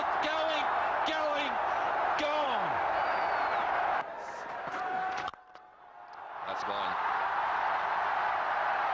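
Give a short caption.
Large stadium crowd cheering and shouting after a six, with single voices yelling above the roar.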